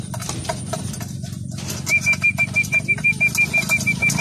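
Pigeons pecking grain from a metal feeding trough: a scatter of quick, sharp taps. About one and a half seconds in, a loud, rapid run of short high beeps at one steady pitch starts, about six a second, and lasts some two and a half seconds.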